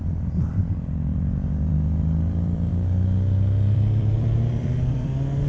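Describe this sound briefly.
Kawasaki Ninja ZX-9R's carbureted inline-four engine accelerating.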